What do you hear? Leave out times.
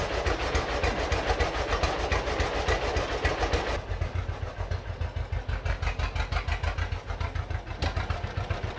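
1943 John Deere B's two-cylinder engine running with an even putt-putt beat, freshly started after sitting about eight months.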